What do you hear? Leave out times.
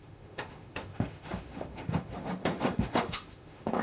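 Phillips screwdriver backing out the power supply's mounting screws from the back of a Dell Optiplex 780's metal case: irregular clicks, scrapes and knocks, with the small screws set down on the table.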